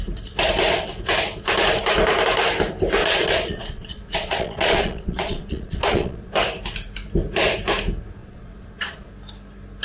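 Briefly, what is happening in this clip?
Two steel spatulas chopping banana into ice cream on a frozen steel cold plate.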